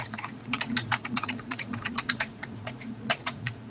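Typing on a computer keyboard: a quick, irregular run of faint key clicks, over a low steady hum.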